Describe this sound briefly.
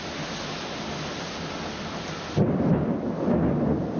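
Heavy rain pouring down in a thunderstorm as a steady hiss.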